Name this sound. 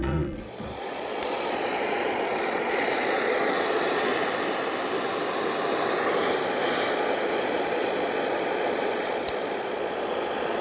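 hiss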